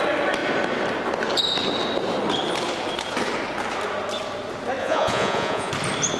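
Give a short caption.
Basketball bouncing on a sports-hall court during live play, under steady indistinct voices, all echoing in the large hall.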